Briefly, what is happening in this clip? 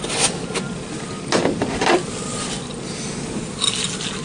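Spoon clinking against a cereal bowl in scattered, irregular clicks while cereal in milk is eaten, with chewing between spoonfuls.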